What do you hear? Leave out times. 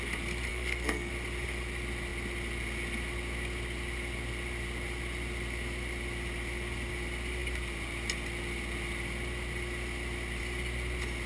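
Kioti 3054 tractor's diesel engine running steadily while the backhoe is worked.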